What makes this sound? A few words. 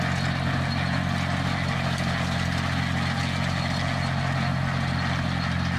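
tractor engine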